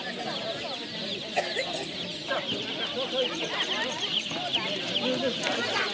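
Many young chicks peeping together, a dense chorus of short, high, falling cheeps that thickens from about halfway through, with people talking underneath.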